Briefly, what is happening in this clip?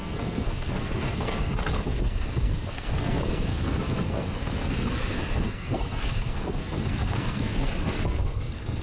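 Heavy wind buffeting on the microphone of a mountain bike rider's body-mounted camera during a fast descent on a dirt trail, with a steady low rumble of tyres on dirt and frequent rattling knocks from bumps.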